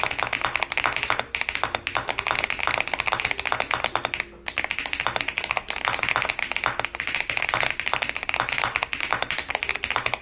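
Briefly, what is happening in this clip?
Typing on an Adam kit custom mechanical keyboard in a LEGO-built case, fitted with lubed Akko Lavender Tactile switches and GMK keycaps, with tape mod and PE foam: a dense run of key clacks.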